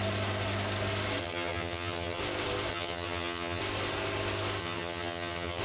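Hoover CA232 front-loading washing machine running through its final rinse: the drum motor gives a steady hum over a constant hiss, with no change through the stretch.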